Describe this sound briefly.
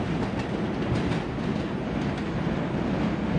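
New York subway trains running on elevated steel track: a steady rumble with wheels clattering over rail joints as an R160 train pulls out of the station.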